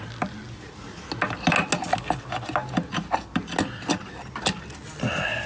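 Metal parts of a GY6 scooter gearbox clicking and clinking as they are worked by hand onto their shaft: a scatter of sharp light ticks and knocks, loudest about two seconds in.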